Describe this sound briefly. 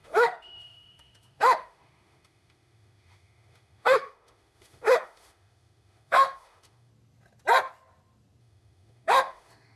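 Boxer dog barking.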